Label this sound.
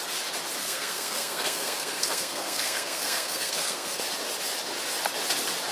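sandpaper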